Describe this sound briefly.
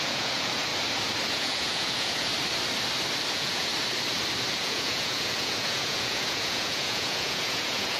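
Small waterfall pouring over rock into a pool: a steady, even rush of falling water.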